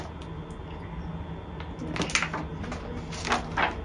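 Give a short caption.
Paper pages of a hardcover book being turned: a few short, soft rustles over a low steady hum.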